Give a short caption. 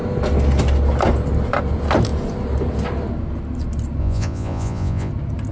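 Scattered light clicks and taps from a kitten's paws and claws on the plastic top of a printer as it bats at a dangled toy, over a faint steady hum.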